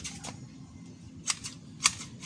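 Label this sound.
grass shears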